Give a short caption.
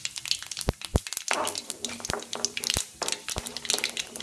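Mustard, fenugreek and cumin seeds crackling and popping in hot coconut oil in an aluminium pan, a fast run of sharp crackles with a few louder pops.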